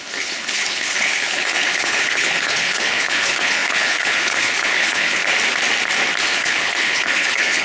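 Audience applauding, swelling about half a second in. From about one and a half seconds in, sharp claps in a steady rhythm, about three a second, stand out over the general applause.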